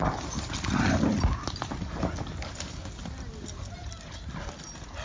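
Dogs scuffling and running about in play on dirt, with scattered knocks of paws and bodies. A sharp thump comes about a third of half a second in, and another about a second in.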